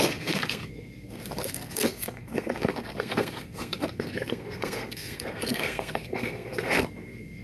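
Handling noise from a handheld gimbal stabilizer being unstrapped and lifted out of its foam-lined carrying case: a hook-and-loop strap ripped open near the start, then irregular clicks, knocks and rustles of plastic and fabric.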